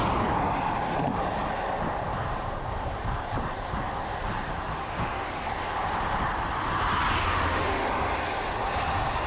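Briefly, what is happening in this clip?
Steady rush of wind on the microphone and road noise from a bicycle riding a highway shoulder.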